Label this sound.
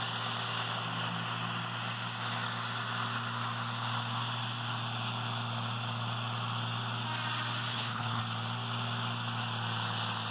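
feller buncher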